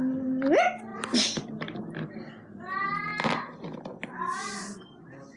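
A child's wordless singsong voice: a held hum that glides up in pitch, then a few short, high, arching vocal calls. A couple of sharp clicks fall in between, about one and three seconds in.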